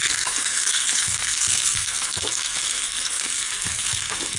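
River fish shallow-frying in hot oil in a nonstick pan: a steady crackling sizzle, with scattered soft knocks and scrapes of a spatula as the fish are turned over.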